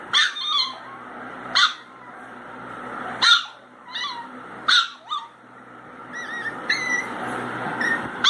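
Pinscher puppies crying: short, sharp, high-pitched yips about once a second, then a run of drawn-out high whines in the last few seconds, ending on a loud yip.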